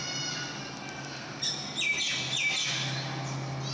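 Birds chirping in the background, with a short run of louder chirps about two seconds in, over a low steady hum.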